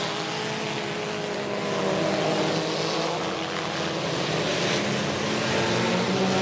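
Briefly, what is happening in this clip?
A pack of compact stock cars racing on a dirt oval track, several engines revving up and easing off together.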